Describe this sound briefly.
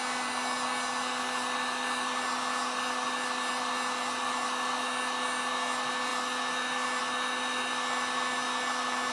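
Electric heat gun running steadily: a constant hum under an even rush of blown air.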